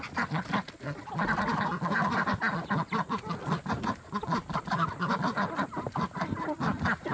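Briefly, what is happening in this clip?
A flock of chickens and ducks clucking and calling while feeding, with many quick pecking taps.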